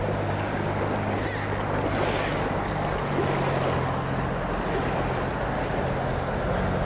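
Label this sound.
river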